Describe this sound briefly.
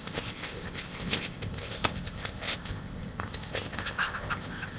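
Paper banknotes rustling and flicking as a stack of dollar bills is counted by hand, with crinkling from a clear plastic binder pouch as the bills are slipped in.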